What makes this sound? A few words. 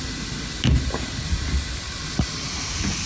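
fizz ball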